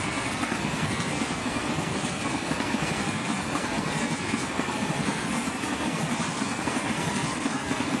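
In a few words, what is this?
freight train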